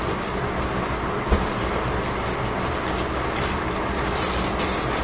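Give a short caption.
Beef sizzling in a covered frying pan.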